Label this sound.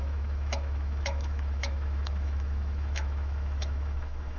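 light bar fins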